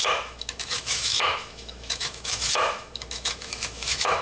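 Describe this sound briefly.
Kitchen knife slicing an onion thinly on a wooden cutting board.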